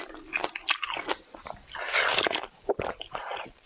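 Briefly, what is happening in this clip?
Close-miked mouth sounds of eating: slurping and sucking green food out of glass test tubes, with three longer slurps between quick wet clicks and chewing.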